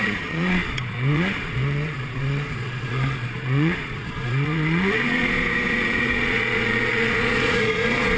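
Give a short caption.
Two-stroke snowmobile engine working through deep snow.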